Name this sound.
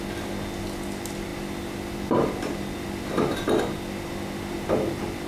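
metal lid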